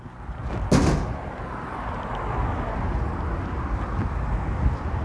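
A single sharp knock about a second in, then steady outdoor background noise with a low rumble that slowly grows louder.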